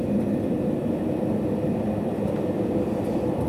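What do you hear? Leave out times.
Interior running noise of a JR Hokkaido 789 series electric limited express pulling out of a station and gathering speed: a steady rumble of wheels on rail with a motor hum.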